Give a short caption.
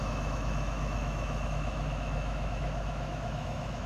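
Diesel engine of an InterCity 125 (HST) Class 43 power car running steadily alongside the platform, with a high whine over the engine note, as the train departs.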